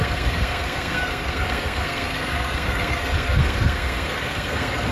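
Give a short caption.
Steady low outdoor rumble, with three brief swells of low noise.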